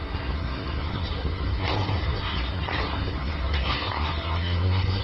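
Tennis rackets striking the ball during a rally: three sharp pops about a second apart, over the steady low hum of an old broadcast recording.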